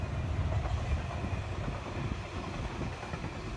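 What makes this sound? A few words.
freight train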